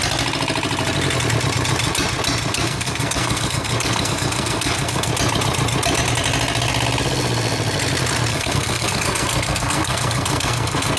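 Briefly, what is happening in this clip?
Small diesel engine in a motorcycle frame running and being revved, without glow plugs and with the CVT not engaged. Its pulsing idle clatter speeds up and drops back a few times.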